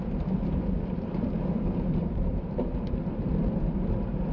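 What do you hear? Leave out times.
Wind buffeting the microphone of a camera on a road bike at racing speed.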